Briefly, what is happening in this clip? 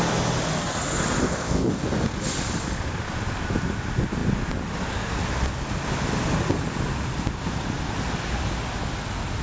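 Street traffic noise: cars, trucks and buses idling and passing.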